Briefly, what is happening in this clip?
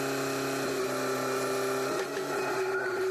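SkyTrak telehandler engine running under load.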